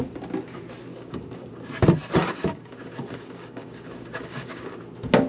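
Hands working a loosened PVC sink drain trap with a cloth over a plastic bucket: rubbing and handling, with a few sharp knocks of plastic about one and a half to two and a half seconds in.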